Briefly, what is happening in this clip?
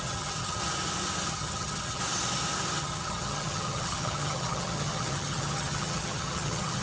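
Scania CN270UB city bus driving, heard from inside the passenger cabin: a low engine and drivetrain rumble that swells and eases as the bus pulls along.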